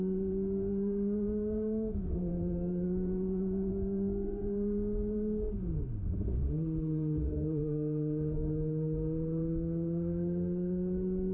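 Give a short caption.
Kawasaki ZX-25R's 250 cc inline-four running through a DX Generation GPR aftermarket exhaust while riding, its pitch rising and falling with the throttle.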